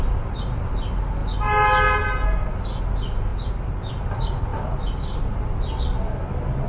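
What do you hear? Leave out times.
Street traffic rumbling steadily, with a bird chirping over and over.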